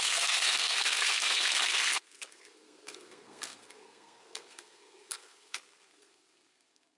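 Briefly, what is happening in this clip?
Whole fish deep-frying in hot oil.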